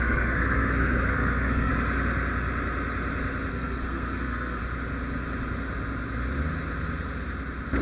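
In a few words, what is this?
road traffic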